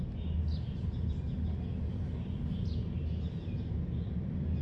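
Outdoor background: a steady low rumble with small birds chirping faintly at intervals. A single sharp click comes near the end.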